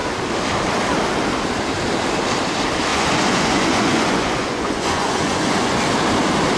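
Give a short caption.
Sea surf breaking and washing over a sandy shore.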